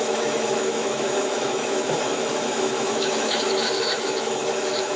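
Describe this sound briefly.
Bandsaw running and ripping a pear-wood log: a loud, steady rasping noise over the motor's hum. It starts suddenly at full level.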